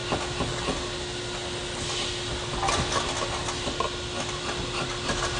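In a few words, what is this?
draw knife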